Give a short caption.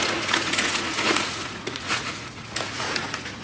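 Plastic bag of dry stuffing mix crinkling and rustling as it is handled and the stuffing is poured out into a pot, in irregular crackly bursts.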